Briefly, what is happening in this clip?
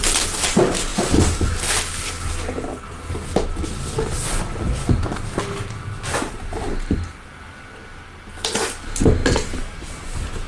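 Plastic shrink-wrap being torn off a trading-card box and crumpled, heard as scattered crackles and rustles.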